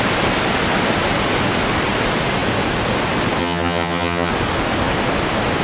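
Waterfall cascading down rock ledges: a steady, even rush of falling water.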